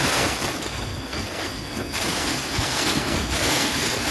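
Close rustling and brushing noise right at the microphone as a person's body, clothing and a handled cloth rub against and move past the camera, swelling and fading several times.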